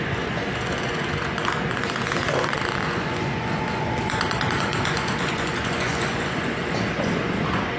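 Plastic ping pong ball bouncing and ticking across a ceramic tile floor, in two runs of quick light taps. The second run starts with a sharper hit about four seconds in and trails off over the next couple of seconds.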